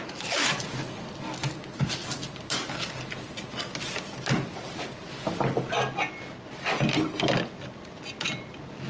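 Acrylic sheets and a wooden-stocked try square being handled and set down on a wooden workbench: scattered light clicks, taps and short scrapes.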